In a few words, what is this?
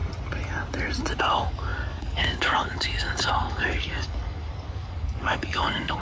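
whisper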